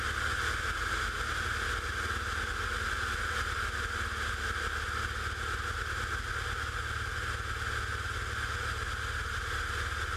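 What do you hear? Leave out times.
A small quadcopter drone's electric motors and propellers in steady flight: a constant high whine over a low hum.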